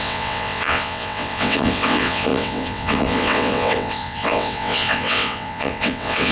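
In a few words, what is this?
stirring spoon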